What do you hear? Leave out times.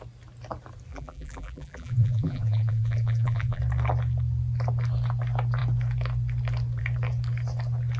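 Cocker spaniel mother licking and chewing at a newborn puppy and its birth sac: many small wet licking and chewing sounds.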